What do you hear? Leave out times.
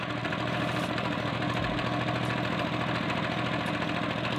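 A 13 hp single-cylinder petrol engine, just started with a home-fitted electric starter, running steadily while driving a belt-driven piston air compressor.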